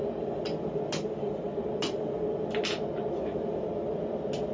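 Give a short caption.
A handful of scattered metal clanks and taps, about six, as a steel hammer and a mild-steel fork are handled and set down on a steel bending block, over a steady rushing hum.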